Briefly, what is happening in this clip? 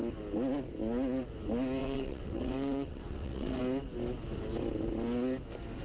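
Dirt bike engine being ridden hard off-road, revving up and dropping back over and over as the throttle opens and closes and the gears change, with a low rumble of wind on the helmet-mounted microphone.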